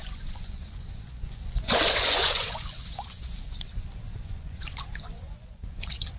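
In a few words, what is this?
fish splashing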